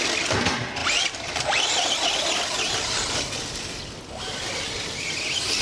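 Traxxas Slash 4x4 electric RC truck driving flat out. Its motor and gear drivetrain give a loud, high-pitched whine that rises and falls with the throttle. The whine eases about three and a half seconds in and then climbs again as the truck turns and speeds back.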